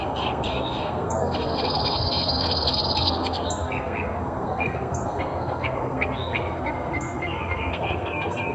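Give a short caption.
Several songbirds singing and calling, with short chirps and trills, over a steady low background noise.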